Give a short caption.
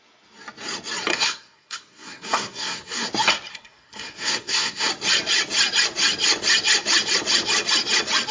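Hand hacksaw cutting through the metal body of a spark plug clamped in a vise, with quick, even back-and-forth strokes. A few strokes start it off.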